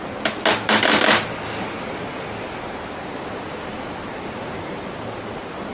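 A quick run of about five sharp clicks and taps, about half a second in, from make-up tools or cases being handled. After that there is quiet room tone.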